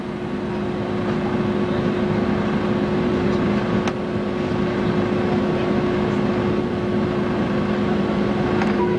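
Steady engine drone: two held low tones over an even rushing noise, without change.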